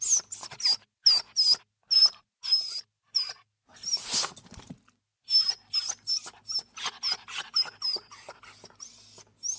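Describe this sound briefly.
Small dog whimpering.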